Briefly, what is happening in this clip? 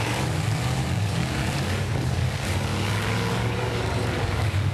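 Several full-size pickup truck engines revving up and down over one another as demolition derby trucks drive and ram each other.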